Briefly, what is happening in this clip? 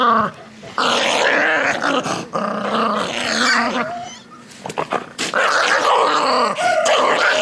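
A dog growling and yelping in several long, wavering bouts with short breaks between them.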